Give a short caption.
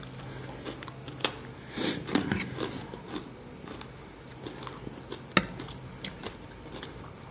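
Close mouth sounds of a man chewing and biting food, with scattered sharp clicks of a spoon against a metal bowl.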